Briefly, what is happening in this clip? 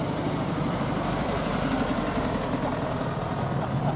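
Volkswagen Beetle's air-cooled flat-four engine running at low speed as the car rolls slowly past.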